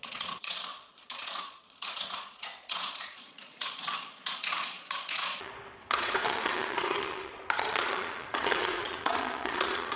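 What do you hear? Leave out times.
Marbles clicking and clattering through a plastic marble run.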